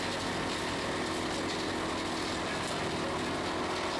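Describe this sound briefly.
Lippel Jacaré 700 forestry wood chipper, driven by its diesel engine, running steadily under load while chewing through fed tree branches, a continuous engine drone with dense crackling from the wood being chipped.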